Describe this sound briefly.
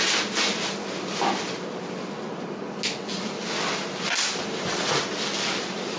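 Irregular handling noises of packaging and parts being moved about: short rustles, scrapes and light knocks, several close together in places.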